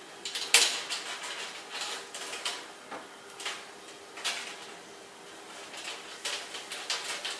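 Hanging hooks being clipped onto the edge of metal grow-light reflector sheets: irregular clicks and light rattles, with one sharp click about half a second in.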